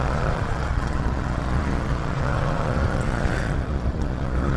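Bajaj Pulsar NS200 motorcycle on the move, its engine running underneath a steady rush of wind over the microphone.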